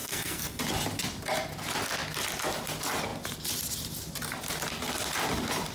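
Paper instruction leaflet, warranty card and thin cardboard box flaps rustling and crinkling in the hands, with irregular light taps and clicks.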